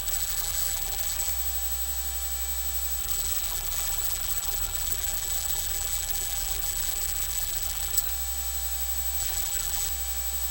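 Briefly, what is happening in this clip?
Steady low electrical hum with a thin buzz and hiss over it, unchanging throughout.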